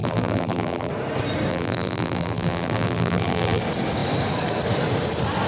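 Basketball game sounds: a ball dribbled on the hardwood court, and from about one and a half seconds in, many short high squeaks of sneakers on the floor, over a hall full of voices.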